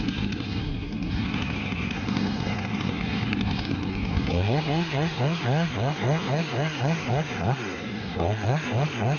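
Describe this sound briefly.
Stihl MS 500i two-stroke chainsaw running at high revs, its pitch wavering quickly up and down for two stretches as the load on the engine changes.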